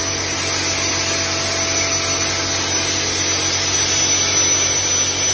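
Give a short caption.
Steady hiss and machine drone of compressed-air spray guns applying water-based chrome (hydrochrome) solution by spraying.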